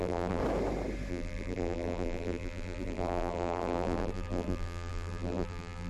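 Boom truck's engine running with a steady low drone, overlaid by irregular rushing gusts of wind on the microphone.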